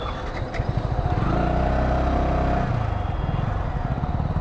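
Yamaha R15 single-cylinder motorcycle engine pulling away from a standstill. The revs build about a second in, hold strongly, then fall back about three seconds in as the bike carries on accelerating.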